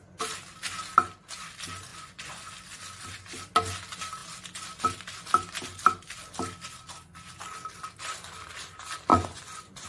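Wooden spatula stirring and scraping dried red chillies around a small nonstick pan as they dry-roast without oil, with irregular knocks of the spatula against the pan.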